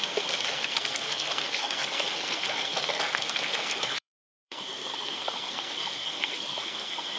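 Shallow forest stream running over rocks with a steady rush of water. A steady high-pitched drone sits above it. The sound cuts out briefly about four seconds in, then resumes a little quieter.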